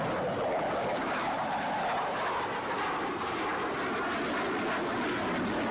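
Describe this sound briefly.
F-15C Eagle's twin jet engines at takeoff power as the fighter climbs away.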